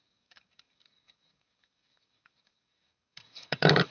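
Hands handling a plastic pump pressure switch and the cable wires being fed into its terminals: a few light clicks and ticks, then a loud burst of clicking and rustling near the end.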